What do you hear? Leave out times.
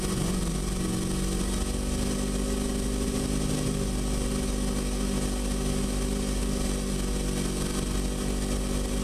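Nissan 100NX's turbocharged SR20DET four-cylinder idling, heard from inside the stripped cabin.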